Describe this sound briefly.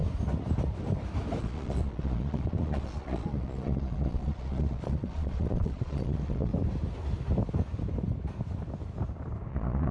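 Moving express train heard from its open coach door: a steady rumble of the wheels with a rapid clickety-clack over rail joints and points.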